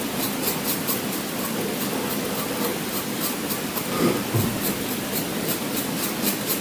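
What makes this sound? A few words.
safety razor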